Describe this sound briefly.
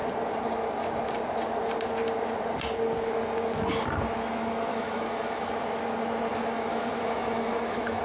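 Small screws, a small screwdriver and metal parts being handled on an aluminium guide-track rail: scattered light clicks and taps.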